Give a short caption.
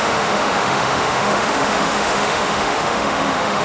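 Heavy diesel earthmoving machinery (wheel loader and excavator) running steadily at a tunnel face, a continuous engine drone with a steady low hum underneath.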